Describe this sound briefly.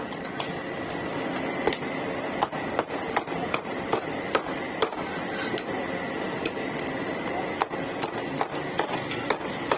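Knife chopping on a cutting board.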